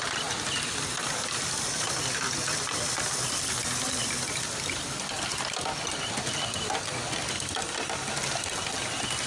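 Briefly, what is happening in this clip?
Motorised Lego Great Ball Contraption modules running: plastic gears and mechanisms whirring and clattering, with many small clicks of plastic balls being lifted and dropped.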